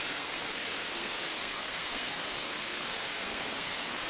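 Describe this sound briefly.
Steady, loud hiss of static or white noise, even and unchanging, weighted toward the high end.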